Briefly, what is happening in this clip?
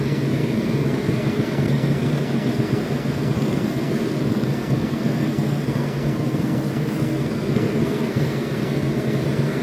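Kobelco SK75SR excavator's diesel engine running steadily while it works, an even drone with no breaks.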